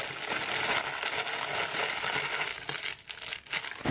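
Clear plastic medicine packaging being handled: continuous crinkling and rustling, with a few sharper clicks in the last second or so.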